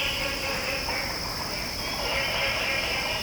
蓮華池藥用植物標本園, 魚池鄉五城村 - wetlands
birds sounds, wetlands, Frogs chirping
Zoom H2n MS+XY